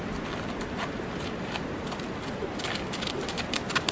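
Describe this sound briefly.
A yearling horse's hooves scuffing and clicking lightly on arena dirt as it walks, scattered clicks over a steady outdoor hiss.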